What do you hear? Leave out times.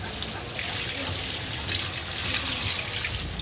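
Water poured from a plastic dipper into a metal pot, splashing over the leaf-wrapped rice cakes inside.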